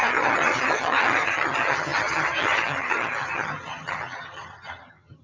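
Audience applauding, a dense patter of many hands that fades away near the end and then cuts off.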